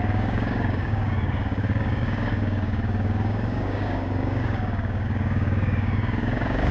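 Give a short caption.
Honda CRF230F dirt bike's air-cooled single-cylinder four-stroke engine running on a trail ride, its note rising and falling with the throttle.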